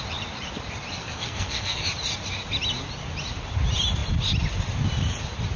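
Small birds chirping and calling in the background, with a low gusting rumble of wind on the microphone from about halfway through.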